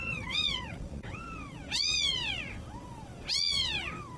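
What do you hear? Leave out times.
Newborn kittens mewing.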